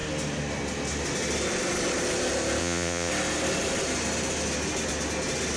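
Kawasaki AR93, a single-cylinder two-stroke moped engine with a 93 cc big-bore kit, running on a roller dyno, warming up at about 4,000 rpm.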